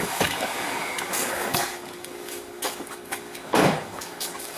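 Pickup truck door shut with a single loud thump about three-quarters of the way through, amid rustling and handling noise as the driver climbs out of the cab.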